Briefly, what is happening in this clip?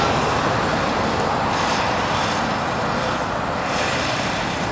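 Traffic on a multi-lane highway: cars and pickup trucks passing, a steady rush of tyres and engines with a low engine hum.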